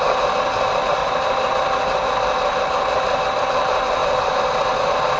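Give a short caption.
Electric motor and gearbox of a WPL B-1 1/16-scale RC military truck whining at one steady pitch as the truck drives at constant speed, heard up close from a camera mounted on the truck.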